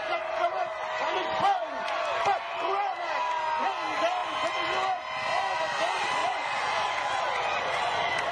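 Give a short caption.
Crowd of racegoers cheering and shouting over a race caller's voice on the loudspeakers as the steeplechase comes to its finish.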